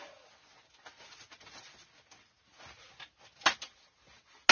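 A rooster's crow trails off at the very start, then light handling taps and rustles as the plastic tub lid fitted with wire hardware cloth is taken up, with two sharp clicks about a second apart near the end.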